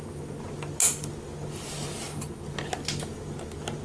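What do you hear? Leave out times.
Scissors cutting open a cardboard-and-plastic toy box.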